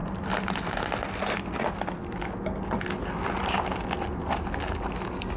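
Yellow padded mailer crinkling and crackling as hands pull and tear open its partly cut top, with irregular sharp crackles of paper and plastic.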